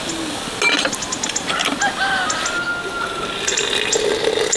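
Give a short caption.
Water poured into a glass jar of sliced fruit, running steadily with a pitch that rises as the jar fills.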